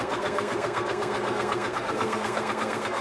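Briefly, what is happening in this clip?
Single-cylinder two-stroke diesel engine of a Field Marshall tractor running close up, with a fast, even beat of sharp exhaust pops.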